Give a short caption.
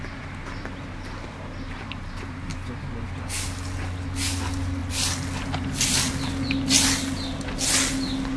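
Baby monkey sucking at a milk bottle.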